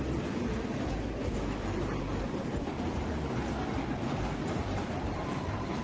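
Steady rumbling, clattering din of fairground rides running, a carousel and a spinning ride in motion, with a heavy low rumble.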